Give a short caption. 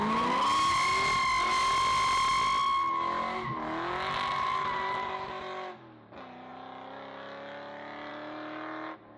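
Race car driven hard.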